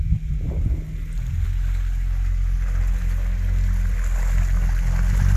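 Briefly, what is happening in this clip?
ATV engine running steadily as the quad pushes through deep swamp mud and water, growing louder as it comes closer.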